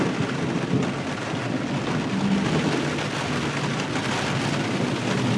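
Car driving in rain: a steady hiss of rain and wet road over a low rumble of engine and tyres.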